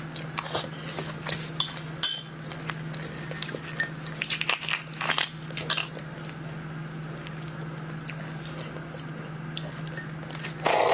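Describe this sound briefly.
Close-miked eating: wet mouth clicks and smacks while chewing soft sea urchin roe, with light taps of a metal spoon, over a steady low hum.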